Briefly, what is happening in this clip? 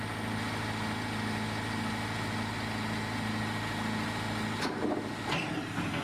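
Yellow tractor loader's engine idling steadily.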